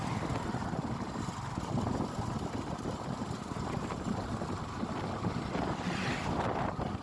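Wind rushing over the microphone on a motorcycle moving at highway speed, over a low engine and road rumble. Near the end a louder rushing swell comes from a tanker truck passing close alongside.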